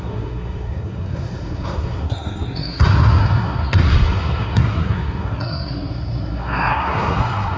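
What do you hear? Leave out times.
A basketball being dribbled on a hardwood gym floor, in several runs of quick bounces, with short high sneaker squeaks on the court in between.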